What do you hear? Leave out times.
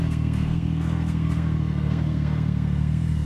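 Triumph Street Triple 765 RS's inline three-cylinder engine idling steadily.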